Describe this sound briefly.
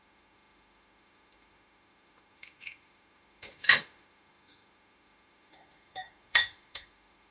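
Eggshells tapping and clinking against glass mixing bowls as eggs are cracked and separated. There are a dozen or so short, sharp knocks.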